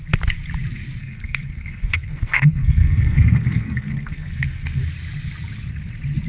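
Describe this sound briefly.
Underwater scuba breathing.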